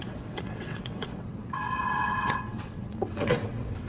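A rotary telephone dial clicks as a number is dialled, then a telephone rings once, about two seconds in. A few clicks follow near the end, as a receiver is picked up.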